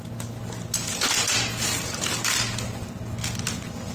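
Cutting pliers biting into and scraping the plastic insulation off a thin electrical wire as it is stripped. There are a few short clicks and scrapes, the loudest about a second in, over a faint low steady hum.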